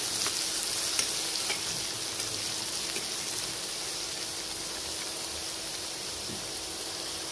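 Chopped onions sizzling in hot oil in a pan while a steel spoon stirs them, with a few faint scrapes and taps of the spoon on the pan. The sizzle slowly quietens.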